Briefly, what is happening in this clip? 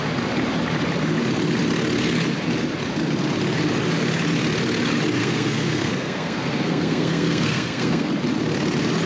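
Motorcycle engine running hard as the bike circles the vertical wooden wall of death.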